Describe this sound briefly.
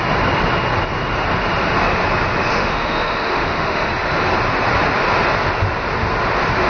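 Steady rumble and hiss inside an R160B New York City subway car as it runs into a station, with wheels on the rails.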